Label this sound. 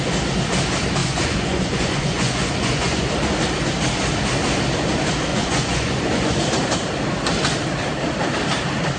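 subway train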